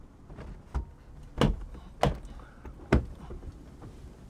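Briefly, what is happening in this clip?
Irregular sharp clicks and knocks, about seven, from the overhead console and its wiring connectors being handled and fitted.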